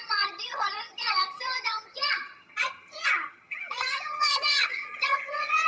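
Young children talking and laughing in high-pitched voices, in quick, closely spaced syllables.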